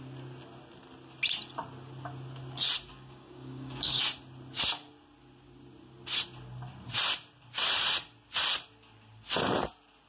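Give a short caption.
Pressurised CO2 hissing out of a Cornelius keg post in about ten short bursts as a stick presses the new poppet open.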